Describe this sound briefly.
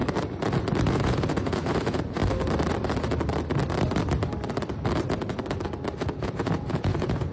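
Fireworks display: a dense barrage of aerial shells bursting.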